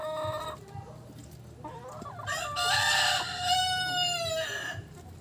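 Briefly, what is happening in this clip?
Heritage chicken roosters crowing.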